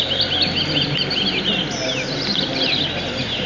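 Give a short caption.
Small birds chirping and singing.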